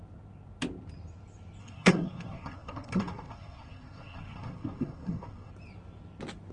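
A few sharp clicks, the loudest about one and a half seconds in, from the toggles of DIN-rail circuit breakers being flicked and handled, over a faint steady hum.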